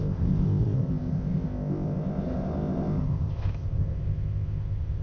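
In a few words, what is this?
car engine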